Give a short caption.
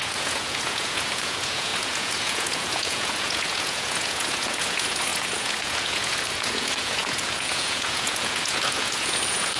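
Steady rain falling on forest foliage and ground: an even hiss with many individual drops tapping close by.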